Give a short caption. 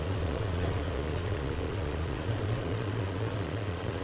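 Microwave oven running with a steady hum while pills and capsules char on its glass turntable.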